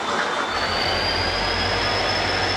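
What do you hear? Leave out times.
Korail diesel locomotive running as it pulls a train of passenger coaches out.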